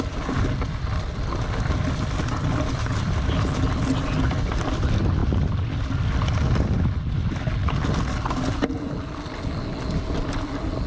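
Mountain bike ridden fast down a dirt forest singletrack: a continuous rush of tyre and wind noise on the mounted camera, with frequent small knocks and rattles from the bike going over bumps.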